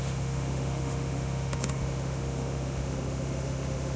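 Steady, even hum of a motor, with a brief click a little under two seconds in.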